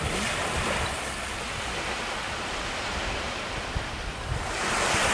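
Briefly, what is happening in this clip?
Small waves breaking and washing onto a sandy beach, with wind buffeting the microphone as low thumps.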